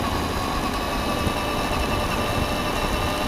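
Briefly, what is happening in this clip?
Radio-controlled car's motor and drivetrain running with a steady whine made of several pitches that drift slightly as the speed changes. It is heard from the car's onboard camera over a continuous rumble of tyres on gravel and wind.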